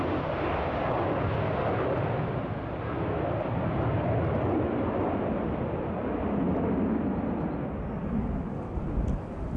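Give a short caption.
Boeing 737 jet airliner's engines roaring past, with a deep rumble underneath.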